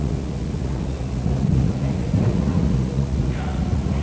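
Muffled hoofbeats of a horse cantering on indoor arena sand, heard as irregular low thuds over a steady low hum.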